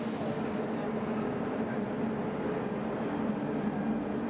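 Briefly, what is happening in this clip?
Barcelona Metro Line 1 train pulling out of a station.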